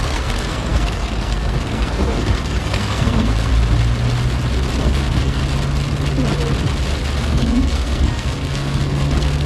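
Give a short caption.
Rain pattering on a car's windshield and roof, heard from inside the cabin as a dense steady hiss over the low rumble of the car in slow traffic.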